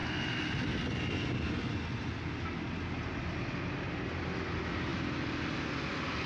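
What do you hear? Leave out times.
Steady road traffic noise from passing vehicles on a wide city road: engines and tyres with a constant low rumble.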